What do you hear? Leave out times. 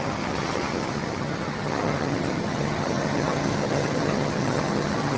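Ocean surf.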